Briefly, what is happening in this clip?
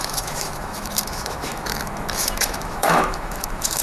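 Scissors snipping through a paper mailing envelope, with crisp paper crackling and rustling as it is cut and opened.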